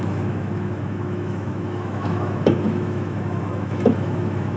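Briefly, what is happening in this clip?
A steady low mechanical hum, with a few light knocks and rustles scattered through it.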